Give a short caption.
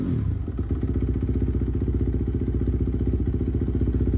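Motocross bike engine running steadily at one pitch.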